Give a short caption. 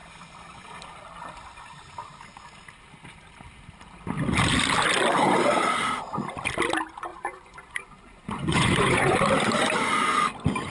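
Scuba diver breathing through a regulator underwater.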